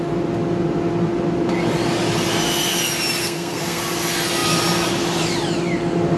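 Craftsman sliding miter saw crosscutting a 3/4-inch birch plywood panel: a steady motor hum, then the blade biting into the board about one and a half seconds in. A loud, hissing rip runs through the cut, eases briefly midway and ends about five and a half seconds in as the blade clears the panel.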